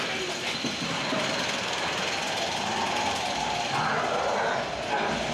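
Matterhorn Bobsleds ride vehicle rattling along its track, a loud, steady mechanical clatter.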